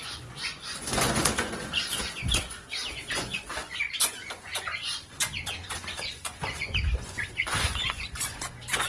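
Young Shamo aseel chickens flapping their wings as they scramble out of a wire cage, in several separate bursts of flapping and rustling, with short high chirps in between.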